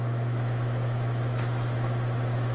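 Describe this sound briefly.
A steady low mechanical hum that does not change.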